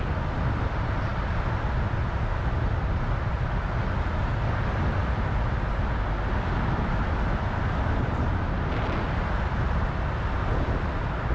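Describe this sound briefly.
Yamaha TW200 single-cylinder motorcycle under way, its engine note buried in heavy wind rush on the microphone.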